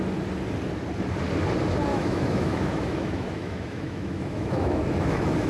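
Surf breaking on a pebble beach, the waves rushing in and washing back. The wash swells about two seconds in and again near the end.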